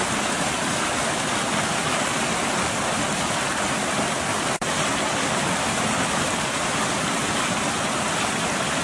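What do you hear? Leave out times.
Water pouring over a small weir into a churning, foaming pool: a steady, even rush of falling water.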